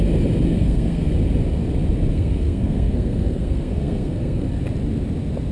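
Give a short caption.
Low rumble of a departing train of empty iron-ore wagons rolling on the rails, fading steadily as the train moves away.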